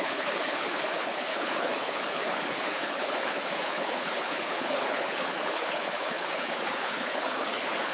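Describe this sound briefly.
River water rushing over boulders in shallow rapids: a steady, unbroken rush of flowing water.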